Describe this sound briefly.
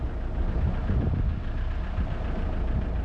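Land Rover 4x4 engine running as it drives a rough off-road trail, heard under a steady, noisy rumble.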